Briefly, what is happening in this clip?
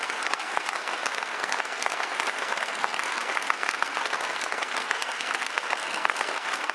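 A large theatre audience giving a long ovation of dense, steady clapping.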